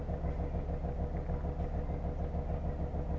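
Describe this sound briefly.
An engine idling steadily, a low, evenly pulsing drone that does not change.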